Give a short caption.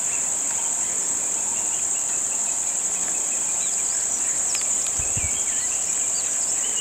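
Steady, high-pitched drone of an insect chorus.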